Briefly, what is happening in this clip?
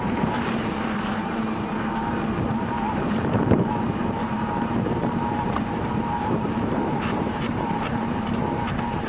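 Bicycle rolling along a paved path, with tyre and wind noise and a steady, even-pitched hum throughout, plus a few faint ticks.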